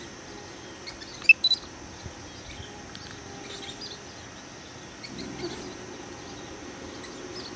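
Outdoor ambience with a steady faint hiss, broken about one and a half seconds in by two or three short, sharp, high chirps of a bird.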